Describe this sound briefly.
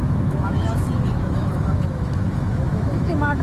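Street traffic at a busy roadside market: a steady, loud low rumble of vehicle engines, with people talking in the background.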